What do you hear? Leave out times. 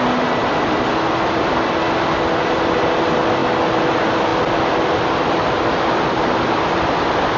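Steady, unbroken rush of fast-flowing water, like a mountain stream or river in spate.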